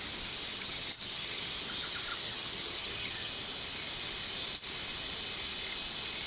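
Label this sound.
bird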